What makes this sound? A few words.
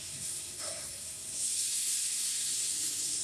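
truck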